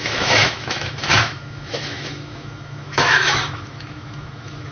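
Grated cheddar shaken from a plastic bag into a stainless saucepan of macaroni cheese, then stirred in with a utensil against the pan: three short, faint rustles and scrapes.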